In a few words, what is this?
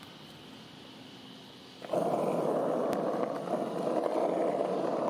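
skateboard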